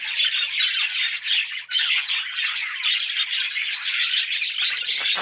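A large flock of budgerigars chattering, many quick chirps overlapping without a break.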